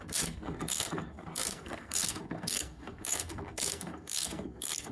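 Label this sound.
ratchet wrench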